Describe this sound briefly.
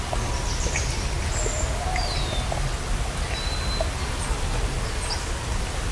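Outdoor woodland ambience: a steady low rumble of background noise with birds chirping, short high calls and sweeping whistles scattered throughout.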